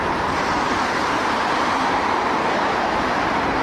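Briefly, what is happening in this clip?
Steady road and wind noise from a car driving in city traffic.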